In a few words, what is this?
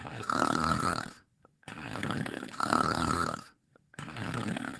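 snoring person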